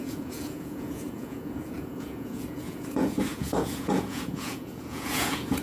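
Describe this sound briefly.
A cardboard album box being handled and opened: scattered light knocks and clicks with faint rustling.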